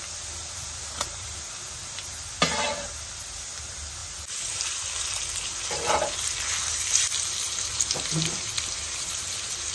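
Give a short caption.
Diced onions sizzling on a flat iron griddle, with a wooden spatula knocking on it now and then.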